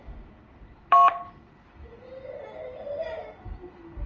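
A single short two-tone beep, a DTMF-style keypad tone, about a second in, heard over the speakerphone of a Cisco SPA525 IP phone carrying a linked amateur-radio net during the handover between stations.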